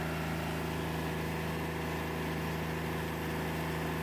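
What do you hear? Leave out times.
Portable band sawmill running at a steady speed, its band blade cutting lengthwise through an English walnut log.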